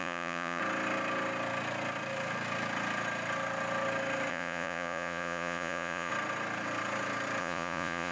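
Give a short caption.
Vibratory pile-driving hammer driving a steel sheet pile into silty sand, a loud, steady, unbroken mechanical hum and rattle with no separate blows.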